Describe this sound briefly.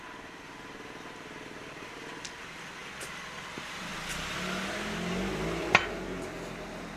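A car passing by.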